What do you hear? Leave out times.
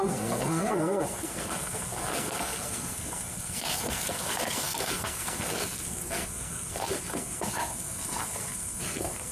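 German Shepherd playing in a small pool.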